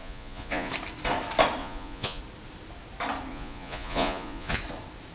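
A captive wild northern cardinal gives three sharp, high chip calls about two and a half seconds apart. Between the calls come bursts of scuffling and fluttering as it moves against the wire bars of its cage, restless and unable to settle.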